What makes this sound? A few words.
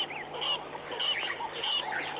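bird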